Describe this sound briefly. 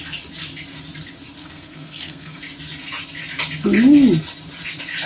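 Steady rushing hiss like running water.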